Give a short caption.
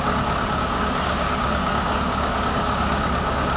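Small farm tractor's diesel engine idling steadily, with a constant high whine over the engine note.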